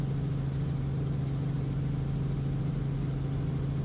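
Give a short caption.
Helicopter in flight, its engine and rotors making a loud, steady drone with a strong low hum that does not change.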